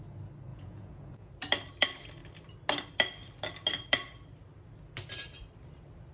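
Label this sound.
frying food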